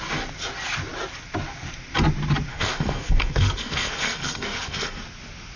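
A passive radiator being pushed and worked into its pre-cut hole in a wooden subwoofer enclosure: its frame scrapes and knocks against the wood, with two dull thumps about two and three seconds in, as it fails to seat in the hole.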